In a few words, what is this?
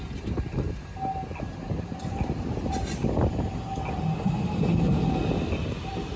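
tram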